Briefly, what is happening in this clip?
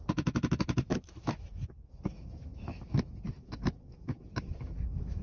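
A hand-held rotary die grinder grinding down a weld on a metal part, its high whine wavering in pitch as the bit bites and eases off.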